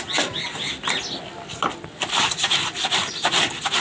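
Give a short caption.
Hand-washing laundry: a stiff plastic scrub brush worked in quick, repeated back-and-forth strokes over wet cloth laid on a concrete washing slab, a rough rasping scrub.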